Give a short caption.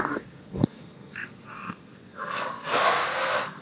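Hands crushing and crumbling a pressed lump of baking soda over a tray of loose powder: crunchy, crackling stretches of crumbling with a few sharp snaps as pieces break.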